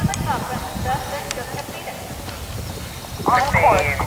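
Galloping horse's hoofbeats thudding on a dirt and grass course, quieter in the middle, as it approaches a log jump. People's voices come up louder near the end.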